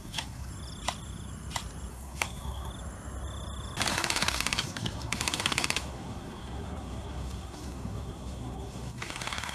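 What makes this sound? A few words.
gel blaster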